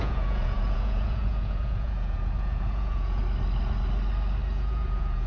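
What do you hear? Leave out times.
Heavy farm machinery engines running steadily: first a loud machine hum with a strong steady tone.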